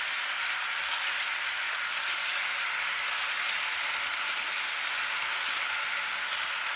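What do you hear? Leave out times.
HO-scale model freight train, a Jouef SNCF diesel locomotive pulling four-axle tarpaulin wagons and covered wagons, running past on the layout track with a steady rattle of wheels on rail.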